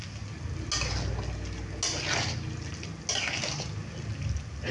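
Metal spatula stirring tofu, tempeh and green chilies in broth in a metal wok, scraping the pan four times about a second apart.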